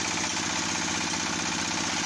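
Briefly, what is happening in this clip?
Small single-cylinder diesel engine running steadily while it drives a PC400X300 hammer crusher, with irregular cracking and clattering as chunks of brick and stone are smashed by the hammers.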